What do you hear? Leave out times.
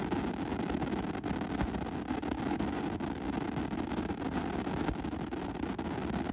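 Fireworks display.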